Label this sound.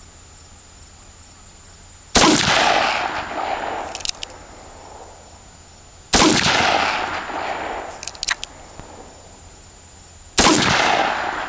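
revolver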